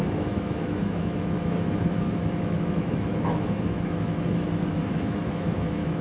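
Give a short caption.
Electric passenger train running steadily, heard from the driver's cab: even rolling noise with a steady motor hum, and a few faint clicks as the wheels cross points.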